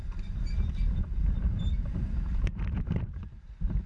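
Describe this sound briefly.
Onboard rumble of a Power Racing Series car, a small electric ride-on racer, driving at speed: a loud, steady low rumble of vibration and wind on a camera mounted on the car.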